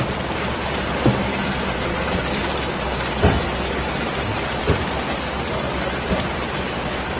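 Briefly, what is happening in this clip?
Hitachi multi-pocket banknote sorting machine running, feeding 500-rupee notes through at high speed to count and sort them by fitness and orientation.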